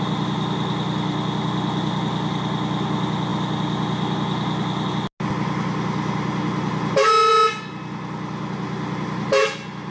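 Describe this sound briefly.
Old Scania truck's diesel engine idling steadily.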